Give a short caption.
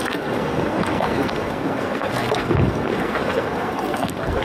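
Water rushing and splashing around a canoe being paddled on the sea, with many short irregular splashes over a steady wash and some wind on the microphone.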